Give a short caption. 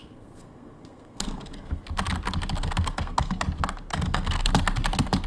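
Typing on a computer keyboard: fast runs of key clicks in three bursts.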